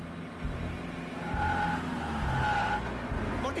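Car engines rumbling at speed, with two short steady tones about a second apart in the middle. A man starts shouting near the end.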